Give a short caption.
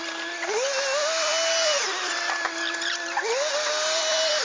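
A small motor whining.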